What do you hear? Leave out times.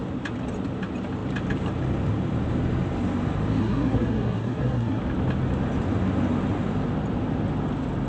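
Car cabin noise while driving: steady engine hum and tyre and road rumble.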